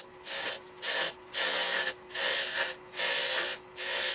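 Parting-off tool cutting into the spinning Iroko workpiece on a wood lathe, in short repeated bursts of cutting noise about one every two-thirds of a second, as the tool is fed in at an angle to part the piece off. The lathe hums steadily underneath.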